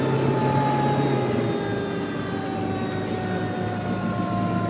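Fire truck's mechanical siren winding down, its pitch falling slowly and steadily, over the truck's engine and road noise heard from inside the cab.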